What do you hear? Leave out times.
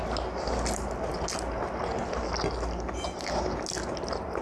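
A person eating rice and fritters with her fingers from a plate: chewing and biting.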